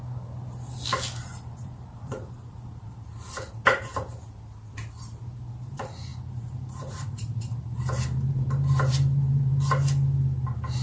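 Knife cutting red potatoes on a wooden cutting board: about a dozen sharp, irregular knocks as the blade hits the board. Under them runs a low steady hum that grows louder in the second half.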